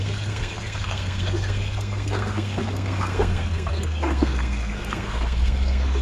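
Shallow river water flowing and gurgling around the wader, with many small splashes, over a low steady rumble.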